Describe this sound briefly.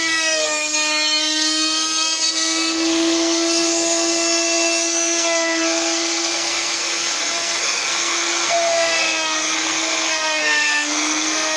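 Router with a bearing-guided bit cutting tulip (yellow poplar) wood, following an MDF oval template.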